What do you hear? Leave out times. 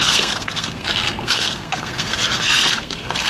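Toy-grade Maisto RC rock crawler's small electric motor and gearbox whining as it crawls over rocks, starting and stopping with the throttle in short runs.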